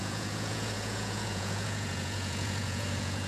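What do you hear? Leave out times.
Isuzu Panther diesel engine of an odong-odong tourist train running steadily under light load as the train reverses.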